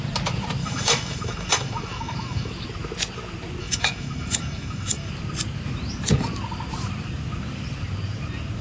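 Sharp metal clicks and knocks as a portable butane camping stove is set down and handled, about eight in all, the loudest a little over half a second in. Faint bird chirps in the background.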